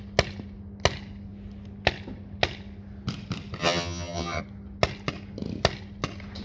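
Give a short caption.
Paintball markers firing during a game: sharp, irregular pops, some single and some in quick strings, scattered through the whole stretch.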